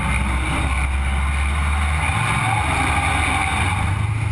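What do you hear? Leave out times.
Sandrail's engine running while the buggy is driven on the street, its low note shifting up and down several times as it speeds up and slows, over a steady rush of road and wind noise.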